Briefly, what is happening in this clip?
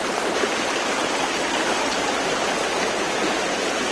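A stream running steadily, an even rush of water.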